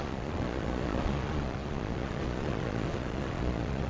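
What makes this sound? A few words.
ocean waves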